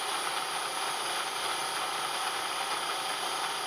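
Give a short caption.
Bridgeport knee mill spindle running a small 1-inch grinding stone along the bevel of a steel planer blade, a light finishing pass of about a thousandth, mixed with the steady hiss of a cold gun blowing on the cut. An even, unbroken grinding noise.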